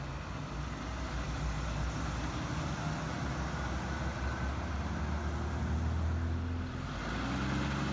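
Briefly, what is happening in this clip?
Heavy diesel trucks and cars running through an intersection, engines rising and falling as they pull away.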